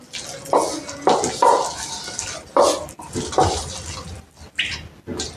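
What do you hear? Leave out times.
Fingers mixing a damp flour-and-spice batter in a stainless steel bowl, with wet squishing and scattered clinks and knocks from the bowl.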